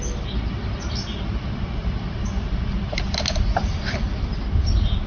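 A few sharp metallic clicks about three and a half seconds in, and one more just after, from a bit driver working the inner T10 Torx adjusting screw of a rocker arm on a Briggs & Stratton 550EX overhead-valve engine as the screw is loosened. Around them, only faint low background noise.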